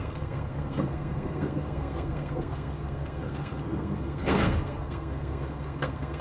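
Low steady hum of the stationary train car, with a few faint light clicks and one short knock about four and a half seconds in as a rubber stamp and ink pad are handled on a wooden counter.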